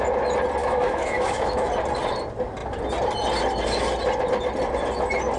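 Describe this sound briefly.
Heavy dump truck's diesel engine running steadily with a continuous rumble while its raised tipper bed empties soil onto the ground.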